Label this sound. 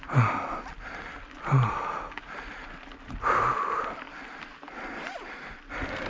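breathing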